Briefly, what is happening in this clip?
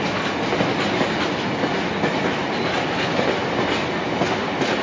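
Freight train of open box wagons rolling steadily past, its steel wheels clicking over the rail joints.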